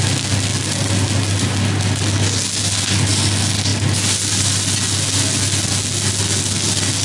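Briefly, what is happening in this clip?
Wagyu steak sizzling on a teppanyaki griddle, a steady hiss over a low hum.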